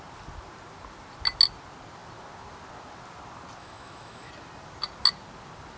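Sharp metallic clicks of metal grilling tools against a portable charcoal grill, in two quick double clicks about three and a half seconds apart.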